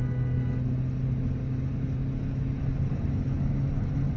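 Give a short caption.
Seat Ibiza 1.9 TDI four-cylinder turbodiesel at full throttle, heard from inside the cabin.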